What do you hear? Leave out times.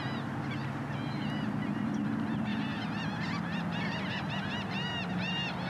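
A large flock of birds calling continuously, many short overlapping honks and chatter, over a steady low hum.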